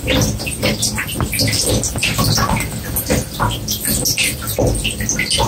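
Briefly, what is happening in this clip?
Irregular soft clicks and crackling rustles as a Burmese python's coils shift around the rabbit it is constricting.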